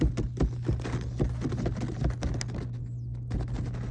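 A sun conure crunching potato chips and rustling the foil chip bag. It makes quick, irregular crackles that are dense for the first two and a half seconds, then thin out.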